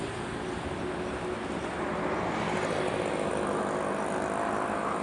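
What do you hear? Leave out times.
Jet engines of a distant taxiing airliner, a steady whine made of several tones that shift slightly in pitch.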